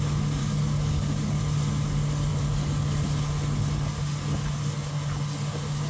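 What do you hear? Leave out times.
Pontoon boat's motor running at a steady cruise, a constant low drone, over a continuous hiss of water rushing and splashing along the hull and wind across the microphone.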